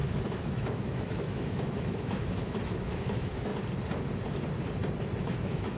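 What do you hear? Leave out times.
NYC Subway R62A cars on a 1 train passing close by on elevated track: a steady rumble of steel wheels on rail, with clicks as the wheels cross rail joints.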